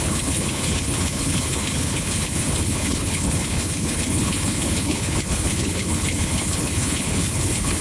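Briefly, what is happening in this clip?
Stone grain mill running steadily, grinding feed grain into meal for cattle.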